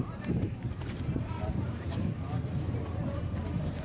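Indistinct voices and chatter of people close by, over a steady low rumble of outdoor background noise.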